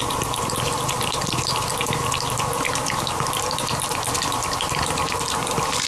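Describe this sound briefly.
Domestic cat licking a lickable puree treat from a squeeze tube.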